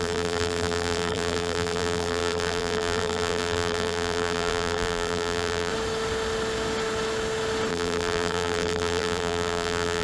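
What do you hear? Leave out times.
Electric motor and propeller of an AXN model plane running at a steady cruise, heard from the onboard camera. It gives an even hum at a constant pitch over a haze of airflow noise.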